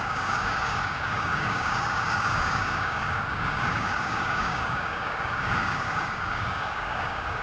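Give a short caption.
Inline speed skate wheels rolling fast over asphalt: a steady rushing roar with no break, mixed with wind on the microphone.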